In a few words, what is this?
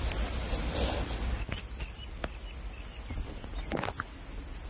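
knock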